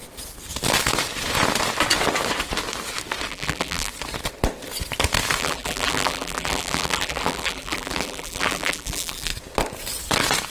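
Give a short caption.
Lumps of dyed gym chalk crushed and crumbled between bare hands: dry crunching with many sharp snaps as pieces break.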